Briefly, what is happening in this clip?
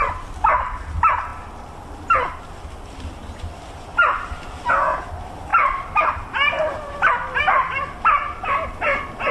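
Several beagles baying and yelping in full cry on a cottontail rabbit's scent: many short, pitch-bending calls, overlapping and repeated without let-up.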